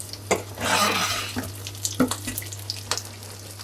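Sesame-crusted sea bream fillet gently frying in hot oil in a non-stick pan: a quiet, steady sizzle that swells briefly about a second in, with a few light clicks.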